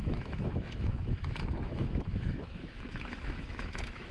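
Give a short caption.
Mountain bike descending a rocky downhill trail, its tyres and frame rattling and crunching over loose rock, with wind buffeting the microphone.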